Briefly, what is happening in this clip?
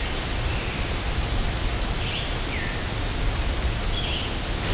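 Forest ambience at dawn through a trail camera's microphone: a steady hiss with many short bird chirps and calls scattered throughout.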